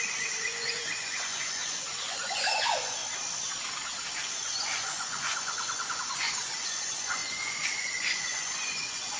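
Nature ambience of several birds chirping and whistling over a steady high insect drone, with a rapid trill about four and a half seconds in.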